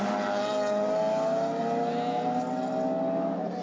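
Car engine accelerating hard, its pitch climbing steadily, then a quick gear change about three and a half seconds in before it pulls again.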